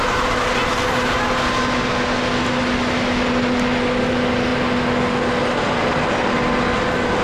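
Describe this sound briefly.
Boeing 777-300ER's twin GE90-115B turbofans at takeoff thrust: a steady jet roar with a droning tone through rotation and lift-off.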